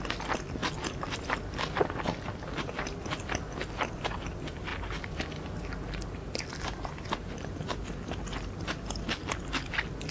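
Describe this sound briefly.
Close-miked biting and chewing of a Vietnamese fresh spring roll (rice paper wrapped around crab stick, lettuce and rice vermicelli): a continuous, irregular run of small wet clicks and crunches.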